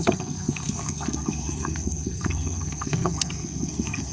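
Water lapping and gurgling faintly in a plastic bucket as a plastic bottle is held under the surface and fills, with small soft ticks throughout.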